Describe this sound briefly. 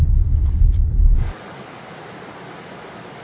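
Low, steady rumble of a car driving on a wet road, heard from inside the cabin.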